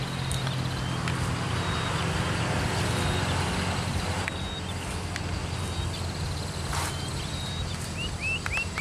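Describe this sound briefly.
Footsteps and rustling through dense undergrowth over a low steady rumble, with a faint high insect trill.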